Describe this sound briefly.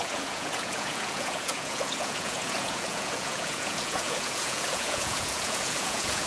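Running water of a stream: a steady, even rush of flowing water.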